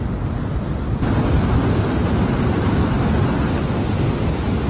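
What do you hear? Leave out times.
Steady rush of a flooded, muddy river torrent pouring over boulders.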